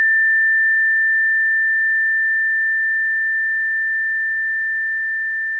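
Tone bar, a metal bar mounted on a wooden resonator, ringing on after being struck: a single pure bell-like tone, slowly fading away.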